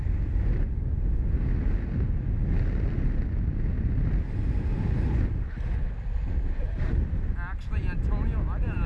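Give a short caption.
Airflow buffeting a GoPro microphone in paraglider flight: a loud, steady low rumble of wind noise with small surges.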